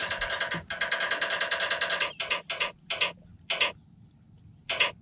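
Phone spinner-wheel app ticking as the wheel spins: a fast run of clicks that slows to a handful of separate ticks and stops, the last about four and a half seconds in.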